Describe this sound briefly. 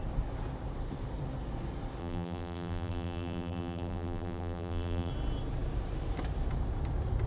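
Steady low rumble of slow-moving road traffic, engines and tyres on a wet road, heard from inside a car. There are four short horn toots from surrounding vehicles and a couple of sharp clicks.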